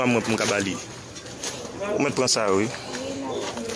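A person's voice making two drawn-out wordless vocal sounds about two seconds apart, with a quieter stretch between.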